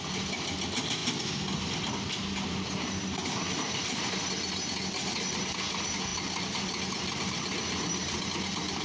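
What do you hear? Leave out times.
Heavy diesel engines of an excavator and a dump truck running steadily, with a deep low rumble.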